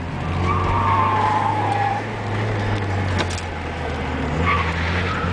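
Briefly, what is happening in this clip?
Porsche 944S driven hard through turns, its tires squealing in two long stretches.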